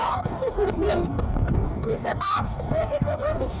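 Several people shouting and laughing excitedly without clear words, with a louder, higher shriek about two and a half seconds in.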